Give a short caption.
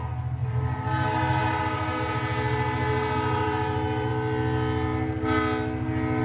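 Diesel locomotive's multi-tone air horn sounding the grade-crossing signal, two long blasts, a short one and a long one, over the steady rumble of the locomotive's diesel engine.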